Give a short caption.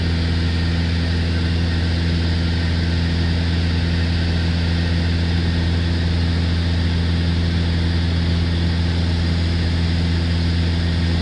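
Steady drone of a small propeller aircraft's engine heard inside the cabin in cruise. It is one constant low hum with an even hiss and no change in pitch.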